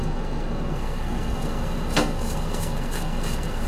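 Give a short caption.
A steel exhaust J-bend tube being handled on a band saw's metal table.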